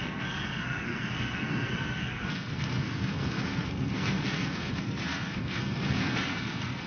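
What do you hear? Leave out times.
Hurricane-force wind roaring with driving rain.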